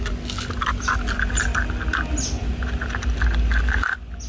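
Small birds chirping in quick short calls, with light clicks of plastic toy train cars being handled and coupled together. The sound drops away abruptly about four seconds in.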